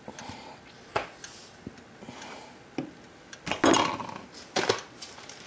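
Kitchen clatter: scattered clinks and knocks of utensils against cookware, with a louder cluster of knocks about four seconds in.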